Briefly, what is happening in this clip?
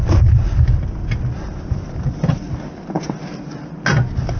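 Irregular knocks, clunks and scrapes of metal and rubber parts as a gearbox mount is worked loose and taken out from under the car.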